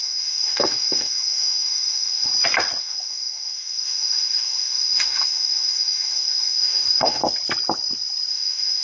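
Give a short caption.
A steady high-pitched drone of jungle insects such as cicadas, with scattered sharp knocks and light splashes of stones being shifted and bare feet on a rocky stream bed.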